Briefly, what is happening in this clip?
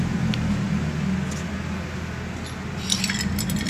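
Steady low background hum.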